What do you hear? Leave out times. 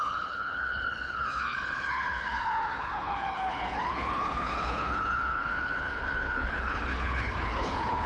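Sirens of UK emergency vehicles responding.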